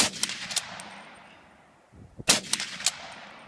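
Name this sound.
rifle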